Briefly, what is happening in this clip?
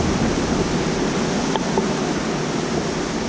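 Steady rush of seawater churning along the side of a moving cruise ship, mixed with wind buffeting the microphone.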